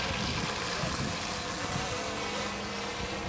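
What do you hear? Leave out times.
Fire engine's pump running steadily while a hoseline flows, its engine hum under a rushing noise.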